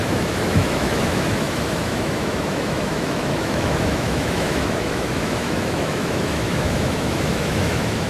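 Steady wash of sea surf mixed with wind, with a brief knock about half a second in.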